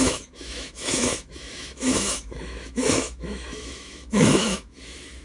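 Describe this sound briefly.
A man slurping noodles from a bowl of seafood jjamppong.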